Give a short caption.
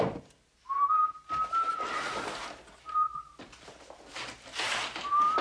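A man whistling a slow, wavering tune in short phrases.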